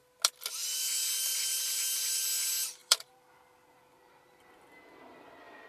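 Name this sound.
heat gun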